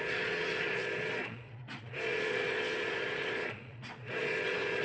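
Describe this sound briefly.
A small electric motor running with a steady hum and hiss.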